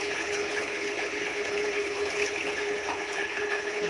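A pan of rice-washing water boiling on a lit gas burner, a steady hiss and bubbling, over a steady background hum.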